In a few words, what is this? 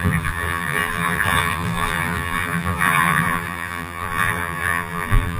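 boat hull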